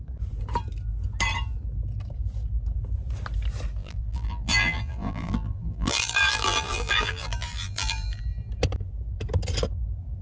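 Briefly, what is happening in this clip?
Belongings being handled and packed inside a minivan: scattered clicks and rustling, with clinking of containers.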